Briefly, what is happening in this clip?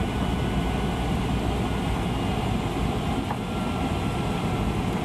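Steady cabin noise of a Boeing 737 airliner on descent: the jet engines and the air rushing past the fuselage make an even, loud roar.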